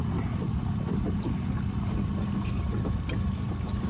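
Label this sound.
outboard motor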